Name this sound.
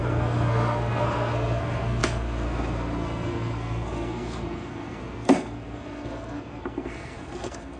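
gas torch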